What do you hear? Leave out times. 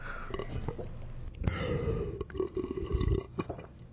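A person burping.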